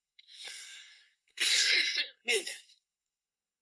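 A man coughing: a faint breath in, then a loud cough about one and a half seconds in, followed straight after by a shorter second cough.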